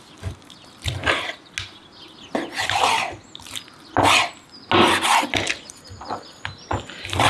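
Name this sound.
knife cutting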